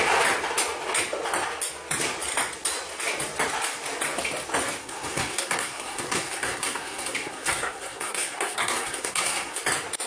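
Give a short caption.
Empire A8 table tennis robot running: a rapid, irregular stream of clicks and clacks from ping-pong balls being fed out, bouncing and rattling back through the collecting net, over a steady hiss.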